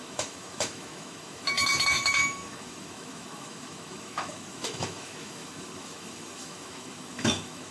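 Kitchenware being handled: a couple of light clicks, then a short run of ringing metal-and-glass clinks about one and a half seconds in, a few softer ticks, and one knock near the end.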